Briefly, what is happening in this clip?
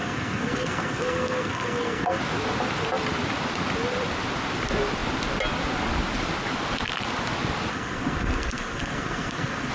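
Camp cookware being handled.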